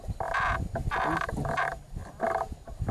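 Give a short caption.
Casting reel clicking in short bursts as a big blue catfish on the line pulls back against the drag.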